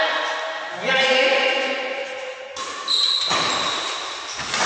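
Badminton rally on an indoor court. People talk for the first half; then a shoe squeaks briefly on the court floor and two sharp racket strikes on the shuttlecock come about a second and a half apart, ringing in the hall.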